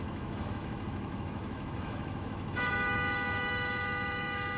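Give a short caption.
A car horn is held down.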